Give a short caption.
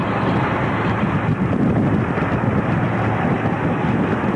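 Loud road and wind noise from a car on the move, with wind blowing on the microphone and a steady low engine hum underneath.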